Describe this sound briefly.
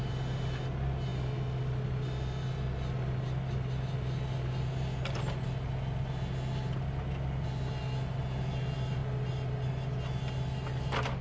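Komatsu PC16 mini excavator's diesel engine running steadily under digging load, with a few short knocks.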